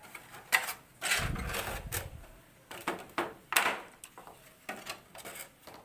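A die-cast metal toy crawler crane being handled and moved on a tabletop: a string of clicks and knocks, with a low rumble about one and a half seconds in.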